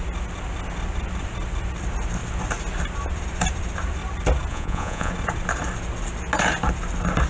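Light rustling and small taps of card stock and washi tape being handled on a cutting mat, over a steady low hum, with one sharp tick a little past halfway and a short burst of rustling near the end.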